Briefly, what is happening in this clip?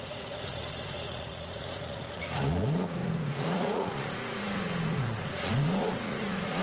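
Mercedes-Benz SLK55 AMG's 5.5-litre V8 starting with a quick flare of revs and settling into an idle.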